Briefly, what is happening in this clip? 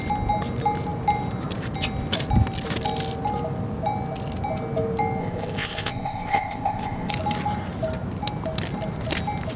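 Bells on grazing yaks clanking irregularly, with scattered clicks.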